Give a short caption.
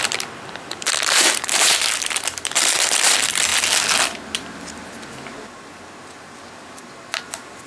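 Clear plastic packaging bag crinkling and rustling as it is handled and opened, with several sharper, louder crackles.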